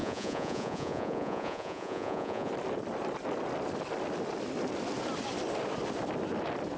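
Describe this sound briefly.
Steady wind on the microphone over small waves washing in the shallows at the water's edge.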